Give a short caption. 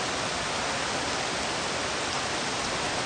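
Steady rain falling on a river's surface, an even hiss.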